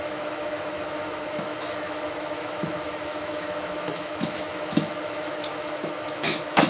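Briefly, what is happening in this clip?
Sharp clicks and knocks at irregular intervals, a dozen or so, from hand work stretching a canvas, over a steady low hum.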